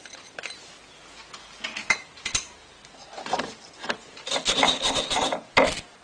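Stone pestle crushing and grinding garlic cloves with coarse salt on a stone cobek mortar. There are a few light knocks at first, then repeated rasping grinding strokes from about halfway through.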